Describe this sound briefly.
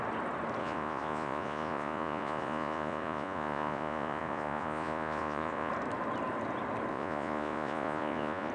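Steady water noise of the Tennessee River.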